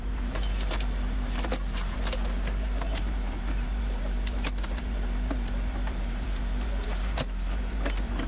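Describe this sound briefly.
Backhoe loader's diesel engine running steadily under load as the rear bucket digs out a tree stump, with scattered knocks and cracks of roots, branches and debris being torn and shifted.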